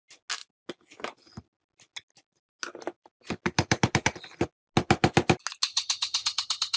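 Rapid metallic clicking as a screwdriver is worked into the metal housing of an old electric chainsaw. A few scattered taps come first, then runs of quick even clicks, about eight to ten a second, with the longest run starting about two-thirds of the way through.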